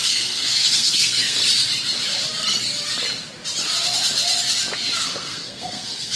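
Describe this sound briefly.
Birds calling in the garden trees over a dense, high-pitched chatter.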